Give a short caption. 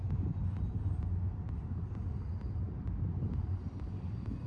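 Steady low rumble of road traffic mixed with a long freight train crossing a railway overpass.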